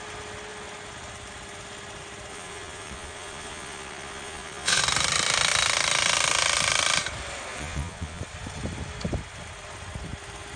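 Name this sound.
post driver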